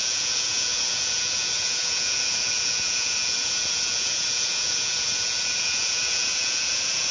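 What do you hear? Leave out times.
Die grinder with a pink grinding wheel running at a steady high-pitched whine, lightly grinding a hardened steel tapered shaft that turns in a lathe on a final finishing pass. Fainter tones underneath wander slowly up and down in pitch.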